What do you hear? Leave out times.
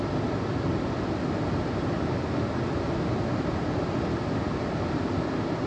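Steady rush of creek water flowing into a canyon pool, an even unbroken roar with no changes.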